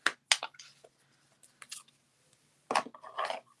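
Short, sharp clicks and taps of craft supplies being handled on a tabletop: two clicks in the first second, a quiet stretch, then a cluster of small handling knocks about three seconds in.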